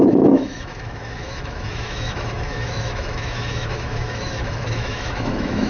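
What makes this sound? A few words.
robot wheels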